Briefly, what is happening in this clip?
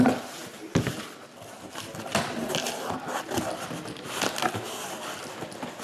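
A heavy case being cracked open and its boxes handled: a run of irregular knocks, thumps and scrapes.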